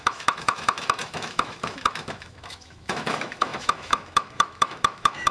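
Cleaver chopping raw beef on a thick round wooden chopping block, mincing it by hand: a steady run of sharp knocks about four or five a second. The chopping pauses for about a second and a half midway, with a brief rustling sound in the gap, then picks up again a little faster.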